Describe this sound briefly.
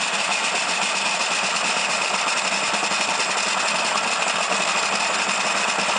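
Harbor Freight vibratory tumbler, converted to carry a 5-gallon bucket with a shell-sorting plate, running steadily with a continuous buzz while a load of brass pistol cases rattles across the slotted plate as it sorts them.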